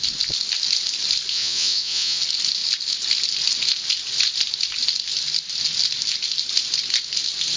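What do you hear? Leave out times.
Heavy rain falling steadily: a dense hiss of drops hitting wet paving and puddles.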